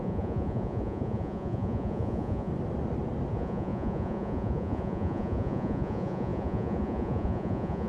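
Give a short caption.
Steady in-cab drone of a Mercedes-Benz truck cruising at about 90 km/h on a wet motorway: engine and tyres on wet road.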